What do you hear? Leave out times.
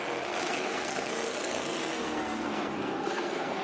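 Engines of several demolition race cars and trucks running hard around the track. Their pitches rise and fall as they accelerate and pass, over a steady wash of engine and tyre noise.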